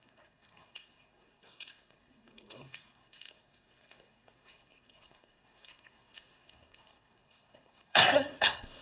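People chewing masala-coated hard-boiled eggs: soft, scattered wet mouth clicks and smacks. A loud cough comes about a second before the end.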